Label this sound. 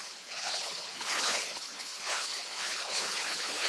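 ambient noise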